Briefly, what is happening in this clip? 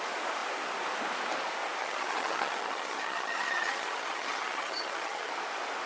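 Shallow river water running over stones: a steady rushing with no breaks.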